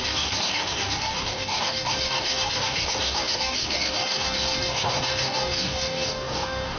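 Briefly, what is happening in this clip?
Manual toothbrush scrubbing back and forth against teeth, close and loud.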